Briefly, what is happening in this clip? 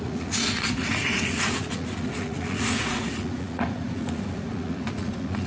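Paper pages of a hardbound sketchbook being turned by hand, rustling and sliding in several short passes.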